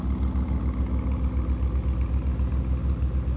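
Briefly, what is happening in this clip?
Lamborghini Urus twin-turbo V8 idling close by with a steady, pulsing low rumble.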